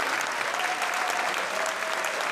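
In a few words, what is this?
applause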